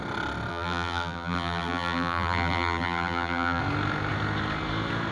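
ATV (quad bike) engine running, heard from the machine carrying the camera, its pitch rising several times as it accelerates.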